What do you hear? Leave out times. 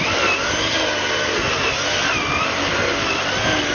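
Brush cutter engine running under load as it drives a homemade weeding head through weeds in a flooded rice paddy. Its pitch rises and falls again and again.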